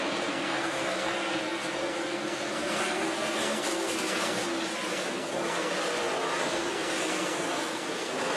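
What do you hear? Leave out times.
V8 dirt late model race cars running laps at racing speed, the pack's engines rising and falling in pitch as the cars accelerate down the straights and lift for the turns.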